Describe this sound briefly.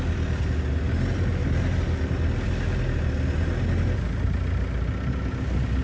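Long-tail boat engine running steadily while the boat is under way.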